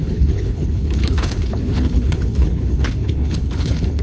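Steady low rumble of a TGV Lyria high-speed train running, heard from inside the carriage. From about half a second in, a run of light clicks and scrapes from a plastic fork against a plastic food tub.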